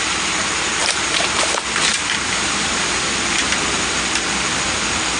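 Steady outdoor rushing noise with a flurry of sharp clicks and rustles about a second in and a couple of single clicks later: the handling of a freshly landed carp as it is unhooked.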